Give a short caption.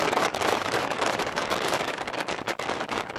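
Wind and rail noise from an SJ night train running at speed, with the microphone held out of an open window.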